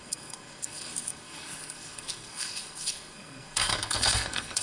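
A puppy's claws ticking lightly on the glass and hard floor of its display pen, then a loud clattering scrabble about three-quarters of the way through as it dashes off, with two more sharp clicks near the end.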